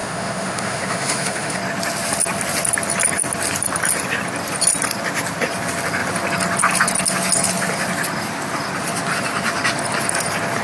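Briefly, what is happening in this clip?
Two dogs, a pit bull and a husky-type dog, play-fighting.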